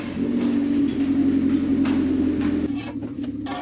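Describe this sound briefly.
A motor or engine running steadily.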